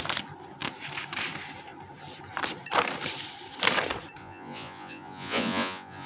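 Paper rustling and handling noises as a written sheet on a clipboard is turned over to a blank page, in several short scattered rustles, with a few light ticks a little after the middle.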